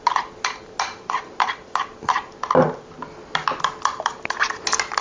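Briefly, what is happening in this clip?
A metal spoon stirring and beating a mayonnaise dressing in a small glass bowl, clicking against the glass.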